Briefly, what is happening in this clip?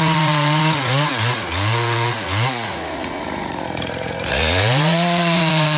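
Old Dolmar two-stroke chainsaw bucking an elm log.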